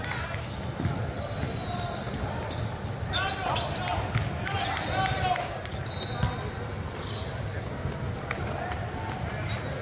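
Basketball game sound on a hardwood court: the ball bouncing and sneakers squeaking, with short squeals about three and a half and five seconds in, under the steady chatter of players and spectators in a large hall.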